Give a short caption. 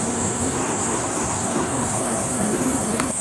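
Steady, high-pitched insect chorus shrilling without pause, over a low background hiss.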